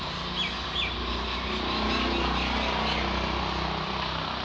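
Low engine hum of a motor vehicle, swelling to its loudest about halfway through and then fading, as if it passes by.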